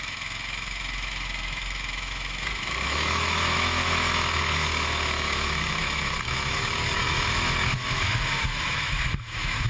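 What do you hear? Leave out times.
Modified 196cc GX200-type single-cylinder kart engine driving a kart around a track, heard from on board.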